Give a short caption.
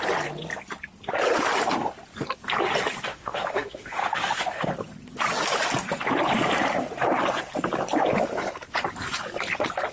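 Footsteps splashing and sloshing through shallow stream water, in uneven bursts with short pauses.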